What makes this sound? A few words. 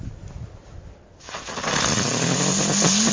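firework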